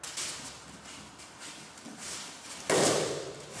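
Training staffs striking in a fast sparring exchange: a sharp knock early on, a few lighter knocks, then a loud clack with a short ring about three seconds in and another near the end.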